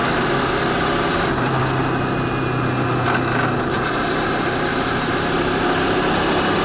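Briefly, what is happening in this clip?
CFMOTO 650MT motorcycle's parallel-twin engine running steadily under way, its note shifting slightly through the bends. Heavy wind and road noise sit over it, picked up by a camera mounted on the bike.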